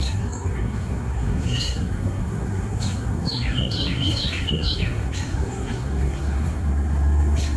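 Small birds chirping: scattered short, falling chirps, with a quick run of them about three and a half seconds in and again near the end, over a low steady rumble.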